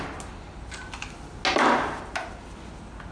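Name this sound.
ratchet wrench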